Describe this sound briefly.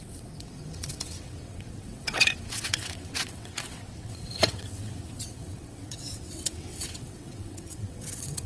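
Irregular light clicks and taps as thin wooden sticks and a pair of metal scissors are handled and knocked together, with a few sharper knocks among them.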